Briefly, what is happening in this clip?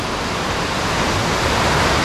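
East Sea surf.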